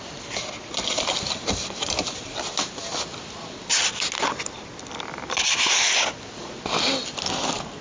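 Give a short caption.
Clear plastic blister packaging crinkling and crackling as it is handled, in irregular bursts.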